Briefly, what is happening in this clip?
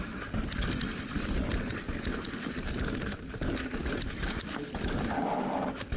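Specialized Turbo Levo electric mountain bike riding over a gravel and leaf-covered dirt trail.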